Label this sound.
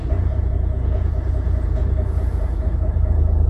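truck engine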